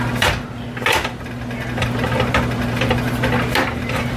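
Can opener cutting open a steel can of cream of mushroom soup: a few sharp clicks over a low steady hum.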